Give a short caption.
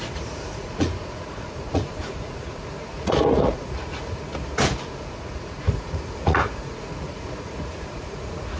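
Knife cutting butternut squash on a wooden cutting board.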